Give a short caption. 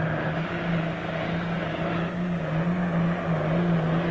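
Super Farm class pulling tractor's turbocharged diesel engine running hard under full load down the track.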